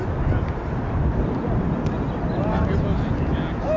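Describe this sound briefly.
Low wind rumble on the microphone.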